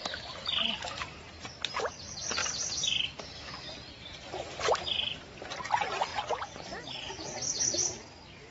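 Birds calling: a short high note repeated every second or two, with a few bursts of faster, higher chirping. Underneath is light splashing and sloshing of creek water as a man wades and ducks under the surface.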